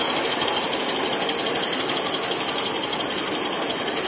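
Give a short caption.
Miniature 2.5-inch gauge LBSC 'Ayesha' live steam locomotive under way: a steady hiss of steam with the rattle of wheels running over the track.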